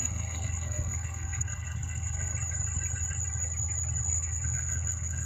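Tata truck's diesel engine running steadily at low revs, a low even rumble with no revving, while the truck sits stuck in mud. Near the end a sudden loud hiss cuts in over it.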